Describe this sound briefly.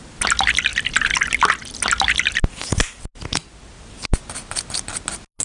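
Close-miked handling sounds of cosmetics being worked onto a paper face drawing, in a string of short cuts: wet squishing and dabbing of face cream with fingertips, a pencil scratching on the paper, and a lip gloss wand clicking and smearing. Many small taps and clicks run through it.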